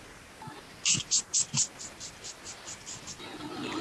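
Hand-pump spray bottle of rose water toner misting onto the face: four quick sprays about a quarter second apart, then a run of fainter, quicker sprays.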